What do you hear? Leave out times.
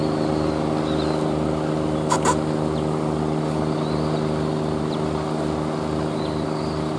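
A steady low engine hum with a fast pulsing beat underneath.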